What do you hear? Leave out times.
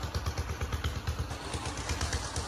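A small engine running steadily close by, with a fast, even beat.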